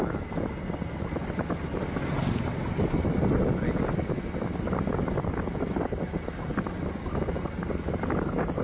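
Wind buffeting the microphone: a loud, uneven rumble that runs steadily throughout.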